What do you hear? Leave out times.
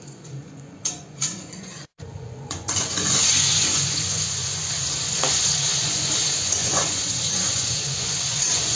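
Raw banana slices frying in hot oil in a kadai, sizzling steadily, while a metal spatula stirs them with scraping and clacking against the pan.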